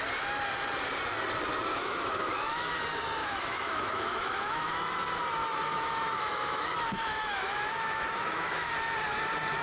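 Ryobi 40-volt cordless electric chainsaw with a 12-inch bar cutting through a thick log. The motor and chain give a steady whine whose pitch repeatedly sags and recovers as the chain bites under load.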